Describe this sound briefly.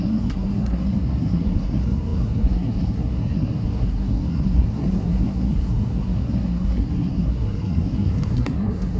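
Airliner cabin noise on descent: a steady, even rush of engine and airflow heard from inside the passenger cabin.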